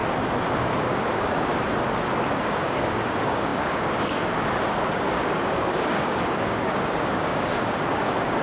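Mountain river rushing steadily over rocks, fading out near the end.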